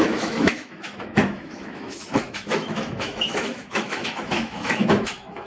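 A run of irregular sharp knocks and clicks, several a second, with a few heavier thuds among them.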